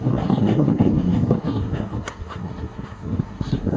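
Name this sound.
dog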